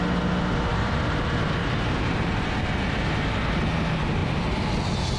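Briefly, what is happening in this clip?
Yamaha FZ-10 motorcycle's crossplane inline-four running at a steady pace under a loud, even rush of wind and road noise.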